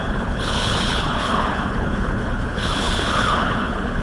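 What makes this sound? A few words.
hiss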